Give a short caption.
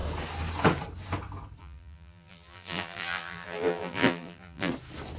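Harbor Freight plastic parts storage cases being slid into the wooden slots of a shelf rack: repeated irregular scrapes, clacks and knocks of plastic against wood.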